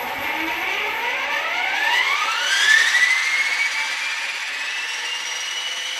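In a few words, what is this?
RC helicopter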